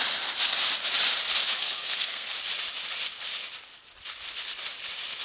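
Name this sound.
rustling leaves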